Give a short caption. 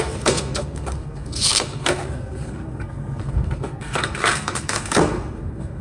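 Clear plastic clamshell packaging being pried open and handled.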